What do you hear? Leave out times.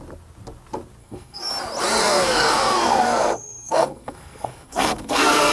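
Cordless drill driving screws through the dehumidifier's hanging straps into a wooden floor joist.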